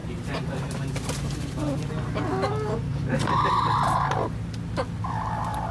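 Silkie chickens clucking and calling, with a louder, harsh squawk lasting about a second starting some three seconds in.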